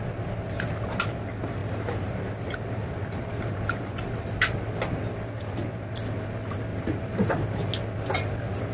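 A person eating chicken curry and rice by hand: soft, close chewing with scattered small mouth clicks and smacks, over a steady low hum.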